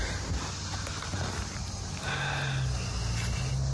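Footsteps crunching faintly on dry leaf and pine-needle litter, with a few light clicks, then a low steady hum for a little under two seconds in the second half.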